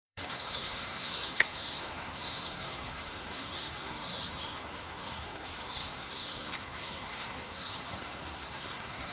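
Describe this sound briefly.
A dog and puppy playing tug over a plush toy on grass.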